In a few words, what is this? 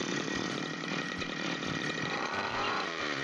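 brush cutter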